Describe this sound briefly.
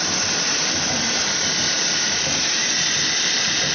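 Animal feed extruder line running steadily, its machinery noise mixed with a strong, even hiss of steam venting around the extruder.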